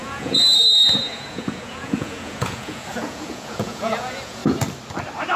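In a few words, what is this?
whistle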